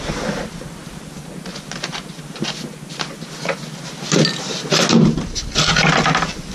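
The board of a sprung figure-4 deadfall trap being lifted off and moved on a concrete floor: a few light knocks, then louder clusters of clattering and scraping about two-thirds of the way through.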